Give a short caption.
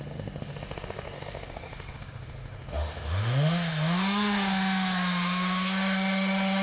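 Chainsaw cutting into a big beech at high revs, the pitch wavering as it works.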